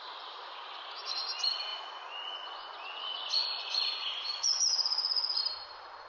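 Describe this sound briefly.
Songbirds chirping and singing in repeated high, warbling phrases over a steady soft hiss.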